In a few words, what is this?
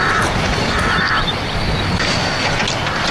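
crow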